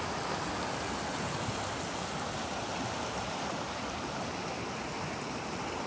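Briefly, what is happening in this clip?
Fast mountain creek rushing over rocks, running high with spring snowmelt: a steady, unbroken rush of water.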